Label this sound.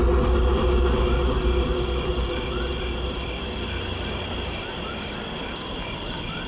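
insects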